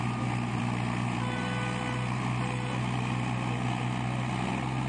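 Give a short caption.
Diesel tractor engines running steadily and hard under heavy load while towing a loaded sugarcane trolley.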